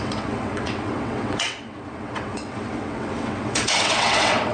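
Small metal clicks and clinks of a bicycle V-brake brake block being taken off the brake arm: a sharp click near one and a half seconds in, another a second later, then a short rattling scrape near the end.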